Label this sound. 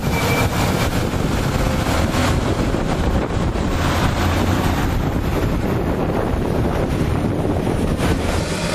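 articulated hauler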